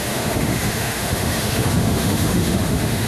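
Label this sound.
freight train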